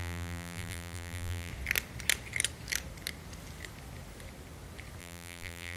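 A cat crunching dry kibble: a quick run of sharp crunches about two to three seconds in, then only a few faint ones.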